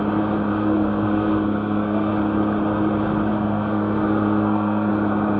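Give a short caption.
Jet ski engine running steadily under throttle, its pump driving water up the hose to a flyboard: a constant drone held at one pitch over a steady hiss.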